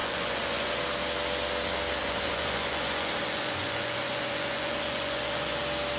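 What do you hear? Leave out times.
Kärcher home pressure washer running: a loud, steady hiss of the high-pressure water jet blasting the sandstone paving, with the machine's motor and pump giving a steady whine underneath.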